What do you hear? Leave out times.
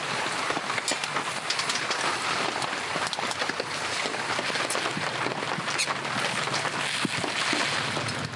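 Steady heavy rain, with marinated pork offal sizzling in a frying pan over a wood fire.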